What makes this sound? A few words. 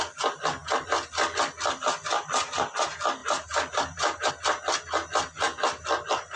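kitchen knife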